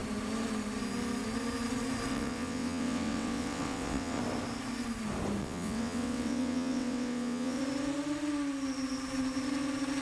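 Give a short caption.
Brushless motors and propellers of a QAV250 racing quadcopter (Cobra 1960KV motors on a 4S battery), heard from the onboard camera: a steady buzzing whine whose pitch rises and falls with the throttle.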